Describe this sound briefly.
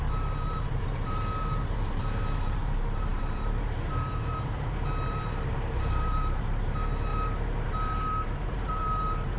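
A heavy truck's backup alarm beeping at an even pace as the truck reverses, over the steady rumble of its engine heard from inside the cab.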